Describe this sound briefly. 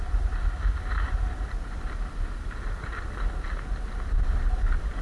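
Wind rumbling on the microphone of a skier's body-worn camera during a downhill run, over the steady hiss and scrape of skis sliding on packed, tracked snow.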